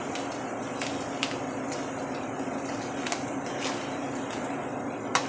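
Large pot of crawfish boil bubbling down just after the heat is turned off, stirred with a spoon: a steady low bubbling hiss with scattered light clicks.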